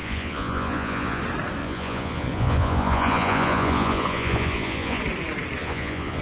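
Street traffic noise: a road vehicle passes, swelling about two seconds in and fading again toward the end.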